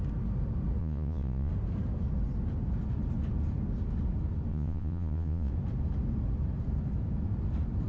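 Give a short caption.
Steady cabin noise of an Airbus A319 in flight, heard from a window seat over the wing: a deep, even rumble of engines and airflow.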